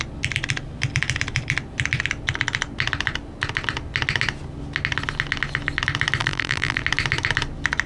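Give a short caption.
Typing on a Lin Whale tenkeyless mechanical keyboard with lubed vintage Cherry MX Brown switches in a polycarbonate half plate, under GMK keycaps. The keystrokes come in fast flurries with short pauses, and their sound is soft and creamy.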